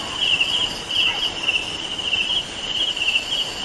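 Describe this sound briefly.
Crickets chirping faintly in a steady, pulsing chorus.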